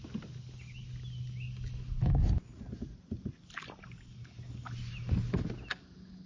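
Handling noise on a kayak while a hooked bass is being fought: several knocks and thumps against the boat, the loudest about two seconds in, over a steady low hum that stops about five and a half seconds in.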